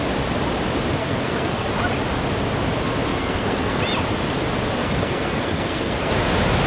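Steady rush of water pouring down a large stepped concrete fountain, a little louder near the end.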